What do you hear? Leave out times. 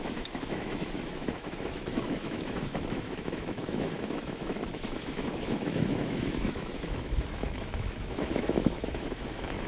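Continuous rolling rumble of a mountain bike's tyres running downhill over packed snow, with small surges as the bike goes over bumps in the track.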